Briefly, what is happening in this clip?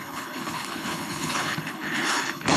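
Latex balloons rubbing and squeaking against a husky's muzzle as it noses and bites at them, with small scrapes and taps.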